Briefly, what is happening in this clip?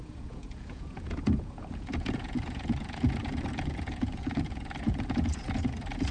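Steady low hum of a fishing boat's outboard motor running at trolling speed.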